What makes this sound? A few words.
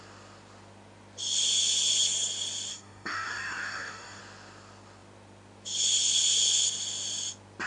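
scuba regulator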